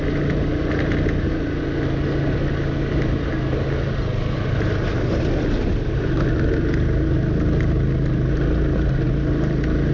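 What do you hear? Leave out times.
Motorcycle engine running steadily while riding a rough dirt road.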